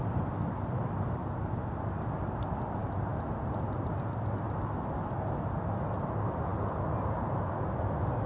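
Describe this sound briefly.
Steady rushing background noise.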